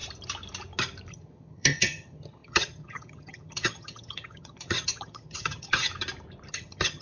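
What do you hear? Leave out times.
A metal spoon stirring melted candle wax in an aluminium pouring pitcher, clinking irregularly against the pitcher's sides.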